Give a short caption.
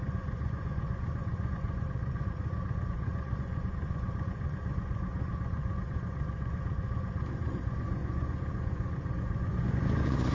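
2017 Harley-Davidson Dyna Low Rider S's V-twin idling steadily at a standstill.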